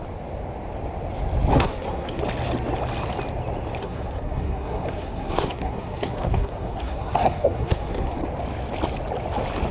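Shallow creek water running over a stony riffle, a steady rush that fades in near the start, with a few scattered knocks and clicks about 1.5, 5.5 and 7.5 seconds in.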